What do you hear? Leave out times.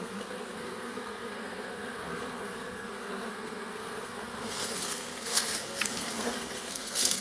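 Honeybee swarm buzzing steadily, a continuous low hum.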